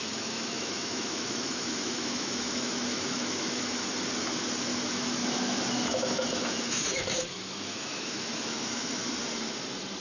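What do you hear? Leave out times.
Centrifugal juicer's electric motor running and shredding carrot pieces.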